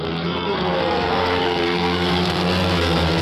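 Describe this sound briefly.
Several grass-track racing motorcycles running hard through a turn.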